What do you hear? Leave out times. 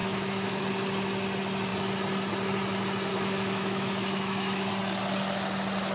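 Diesel generator set's engine running steadily at a constant speed, a continuous drone with a few steady tones.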